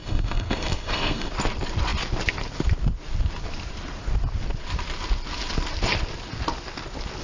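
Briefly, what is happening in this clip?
A mountain bike ridden over a rough dirt trail: a steady rumble of tyres and air on the microphone, with irregular knocks and rattles from bumps.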